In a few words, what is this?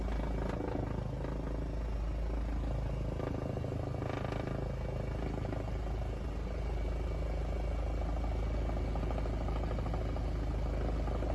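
helicopter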